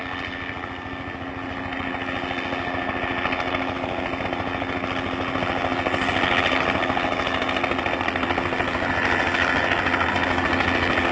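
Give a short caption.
Helicopter's rotor and engine growing steadily louder as it approaches.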